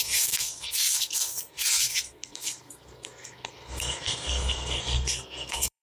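Handling noise on the recording phone's microphone: rubbing and scuffing with several sharp clicks, then a rumble with a faint steady high tone, cutting off abruptly near the end.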